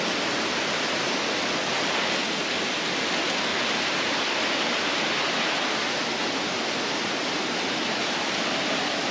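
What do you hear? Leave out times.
Fast river water rushing loudly and steadily as it cascades in small waterfalls over boulders.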